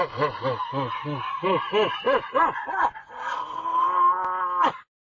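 A deep man's laugh, a quick run of 'ha' syllables about three or four a second, then one long held cry rising a little in pitch that cuts off suddenly about four and a half seconds in.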